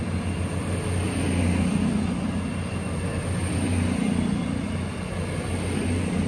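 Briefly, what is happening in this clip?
CrossCountry Class 221 Super Voyager diesel-electric multiple unit running into the platform and slowing to a stop, its underfloor diesel engines giving a deep drone.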